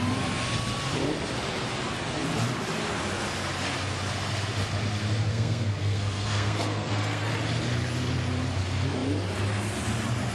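Fórmula Truck racing trucks' turbodiesel engines running at speed: a loud, dense noise over a steady low drone.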